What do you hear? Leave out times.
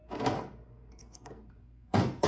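Hammer striking a punch set against a worn sun gear bushing from a 48RE automatic transmission, driving the bushing out.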